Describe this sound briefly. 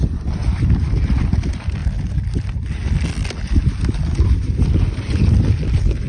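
Wind buffeting the microphone, a steady low rumbling noise that swells and dips.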